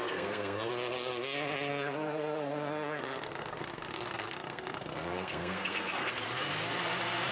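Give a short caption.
Toyota GR Yaris Rally2 rally car's turbocharged 1.6-litre three-cylinder engine revving hard and rising and falling through gear changes as it passes, several times over. On the loose gravel stage its tyres throw up gravel as it slides through the corner.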